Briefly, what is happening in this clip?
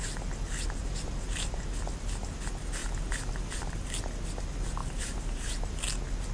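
A cat licking jelly out of a small plastic cup.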